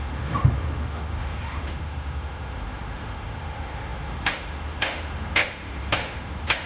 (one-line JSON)
{"title": "Da'an District, Taipei - Construction", "date": "2012-02-06 11:19:00", "description": "Construction, Sony ECM-MS907, Sony Hi-MD MZ-RH1", "latitude": "25.01", "longitude": "121.55", "altitude": "14", "timezone": "Asia/Taipei"}